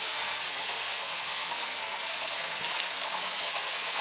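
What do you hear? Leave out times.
Märklin model trains running on the layout's metal track: a steady whir of wheels and motors.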